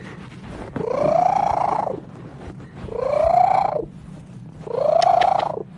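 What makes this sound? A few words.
cat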